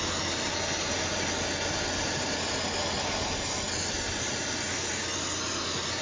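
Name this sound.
aerosol spray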